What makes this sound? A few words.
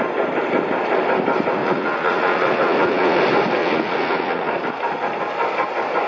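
ferry engine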